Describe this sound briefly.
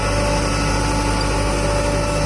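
JCB 3DX backhoe loader's diesel engine running steadily while the backhoe digs.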